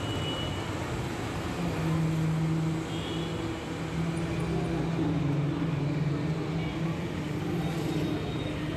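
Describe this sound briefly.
Road traffic with motorbikes and auto-rickshaws passing.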